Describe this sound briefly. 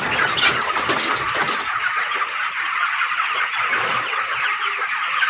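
Dense, unbroken chorus of cheeping from a large flock of 25-day-old broiler chickens, many birds peeping at once.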